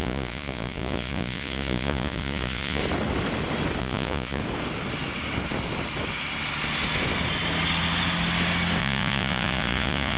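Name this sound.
dump truck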